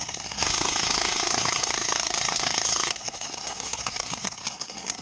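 Airsoft electric gun firing one long full-auto burst of about two and a half seconds, a fast steady rattle that starts about half a second in and cuts off suddenly.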